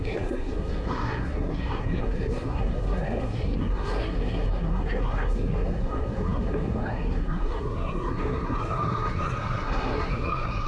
Playground, Priory Park, Malvern, UK
A sunny day in a busy town centre play area.